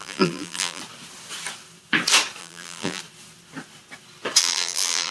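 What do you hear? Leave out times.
Rustling and knocks of merchandise and packaging being handled, in a series of short bursts.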